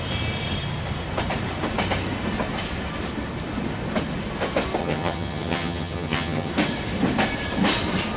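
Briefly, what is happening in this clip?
Passenger train coaches rolling slowly over rail joints and points.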